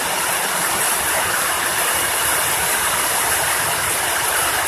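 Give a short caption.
Heavy rain falling as a steady, even hiss.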